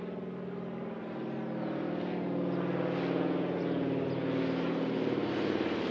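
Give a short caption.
Boeing B-17G Flying Fortress's four Wright R-1820 Cyclone radial engines droning through a flyby.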